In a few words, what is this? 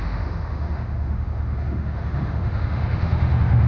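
vehicle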